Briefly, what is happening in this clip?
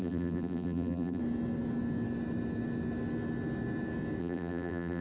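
Airliner's turbofan engines heard from inside the cabin during the climb after takeoff: a loud, steady rush of noise with a low hum and a fainter high whine.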